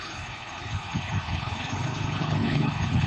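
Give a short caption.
Train slowly pulling out on the rails, a low rumble with irregular knocks.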